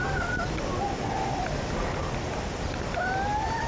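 A domestic cat meowing faintly twice: a short call near the start and a longer call with a slight upward lilt near the end.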